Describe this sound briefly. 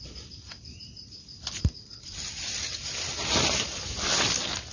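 Eating sounds from chicken curry and rice: scattered clicks and wet smacks of chewing and handling food.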